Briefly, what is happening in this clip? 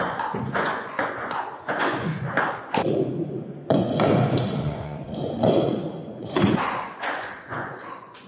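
Table tennis rallies: the celluloid-plastic ball ticking off rubber-faced bats and bouncing on the table in quick, uneven succession, with short breaks between points.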